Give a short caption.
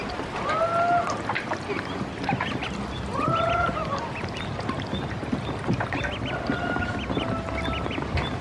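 A group of ducklings peeping constantly in short high notes while they paddle and splash in a steel bowl of water.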